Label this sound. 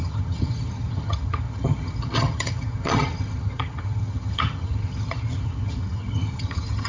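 metal parts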